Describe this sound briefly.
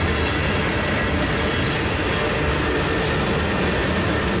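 Freight cars (covered hoppers, open hoppers and boxcars) rolling steadily past at close range: a continuous roar of steel wheels on rail with clickety-clack over the rail joints and a thin high wheel squeal.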